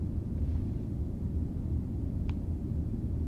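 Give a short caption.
Steady low background rumble, with a few faint, sparse keyboard clicks as code is typed.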